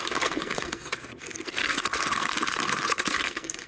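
The contents of a flashlight box being tipped out onto a wooden table: a dense run of rustling and small rattling clicks from bagged parts and paper sliding out, loudest past the middle.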